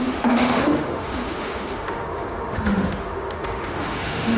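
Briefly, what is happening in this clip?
A plastic ride-on toy car clicking and rattling as it is handled.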